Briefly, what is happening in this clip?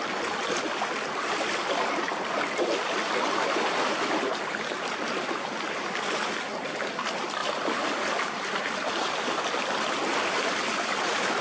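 Small waves lapping and trickling at the water's edge: a steady rippling wash.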